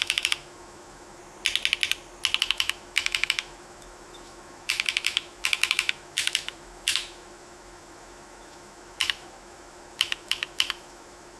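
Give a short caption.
Typing on a Geonworks Frog mechanical keyboard fitted with lubed Sillyworks Hyacinth v2 linear switches in an aluminum plate, with CRP Desko keycaps.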